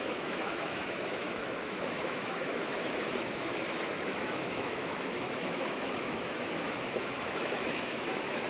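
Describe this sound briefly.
Steady rushing of fast-flowing floodwater running through a flooded street.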